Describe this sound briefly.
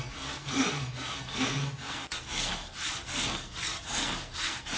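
Wooden frame saw ripping lengthwise through a thick block of wood, in a steady rhythm of back-and-forth strokes.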